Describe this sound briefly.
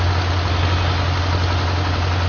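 A faint, steady low hum with a light hiss behind it.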